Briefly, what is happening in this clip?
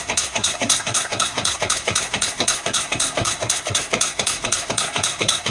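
Home-built single-cylinder horizontal model diesel engine (20 mm bore, 44 mm stroke, converted from a hot bulb engine) running steadily, its firing and valve gear making a fast, even beat.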